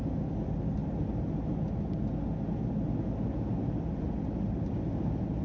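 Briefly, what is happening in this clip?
Truck engine and tyre noise heard from inside the cab while driving on the highway, a steady low drone.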